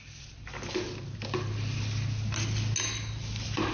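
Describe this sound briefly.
A hammer tapping on a stuck engine part to free it. A few single knocks come first.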